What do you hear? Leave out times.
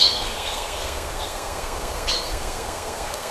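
Small birds chirping in short bursts, with quick falling chirps and two longer, louder trills, over a steady low hum.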